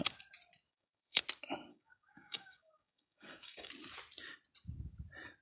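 Hand pruning shears snipping through pomelo branches: a few sharp snips, the loudest about one and a half seconds in, with a soft rustle of leaves a little later.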